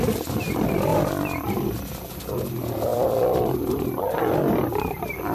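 Lions fighting: a male lion clashing with two lionesses, with loud, rough roaring that goes on without a break.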